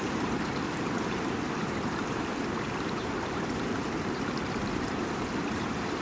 Valley with streamlets. Winds roaring above.